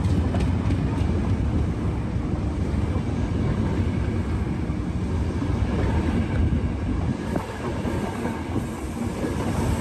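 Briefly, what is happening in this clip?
CP locomotive-hauled passenger train rolling close past, its steel wheels rumbling and clicking over the rail joints.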